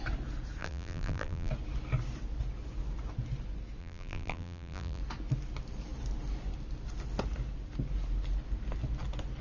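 Silicone mold being flexed and peeled off an epoxy resin tray that is not yet fully cured: faint, irregular small clicks and crackles as the mold lets go.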